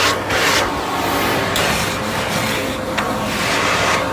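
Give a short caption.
Converse Chuck Taylor sneakers shuffling and scuffing on artificial-turf carpet.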